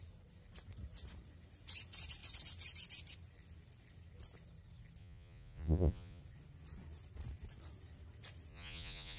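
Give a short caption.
Caged male sunbird singing.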